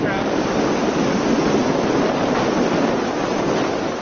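Steady rushing of water in a river rapid.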